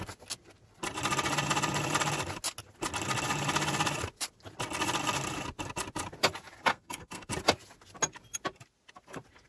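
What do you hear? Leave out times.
Techsew 2750 Pro industrial cylinder-arm sewing machine stitching along a bag strap.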